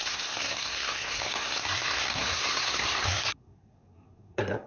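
Potato-starch-coated chicken wings frying in shallow oil in a frying pan, a dense, steady sizzle that cuts off suddenly about three and a half seconds in. A brief pitched sound follows about a second later.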